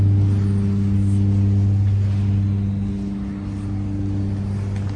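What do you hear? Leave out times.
Steady low hum of running electric machinery.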